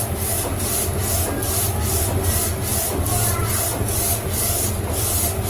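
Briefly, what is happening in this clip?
Neixo A3 DTG flatbed printer printing on a T-shirt: the printhead carriage shuttles back and forth over a steady low motor hum.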